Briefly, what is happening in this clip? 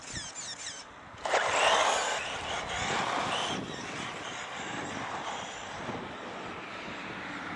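Tamiya Gravel Hound electric radio-controlled buggy running on asphalt: motor whine rising and falling with speed over tyre noise. The sound shifts abruptly several times.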